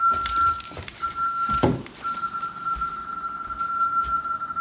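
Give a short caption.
Security-system keypad sounding a single pitched beep tone.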